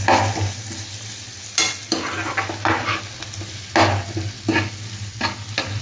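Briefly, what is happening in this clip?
A spatula stirring bell pepper pieces in a non-stick frying pan, making irregular scrapes and taps against the pan a dozen or so times. Underneath are a faint sizzle from the frying and a low steady hum.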